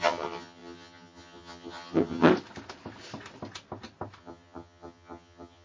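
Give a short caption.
Metal ladle stirring and scraping in a pan on a wood-fired mud stove, with many small clicks of metal on metal and a few louder clatters of utensils.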